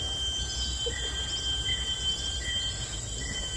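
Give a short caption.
Forest insects droning steadily in high, thin tones.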